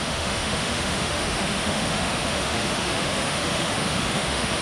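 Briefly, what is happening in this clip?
Steady rushing roar of a waterfall and whitewater pouring over mossy rocks and logs.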